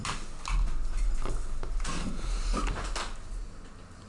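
Headset microphone being handled and put back on: a run of irregular knocks, scrapes and rustles, with a low rumble from the mic being bumped.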